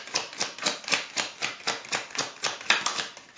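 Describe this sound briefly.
Deck of tarot cards shuffled overhand by hand.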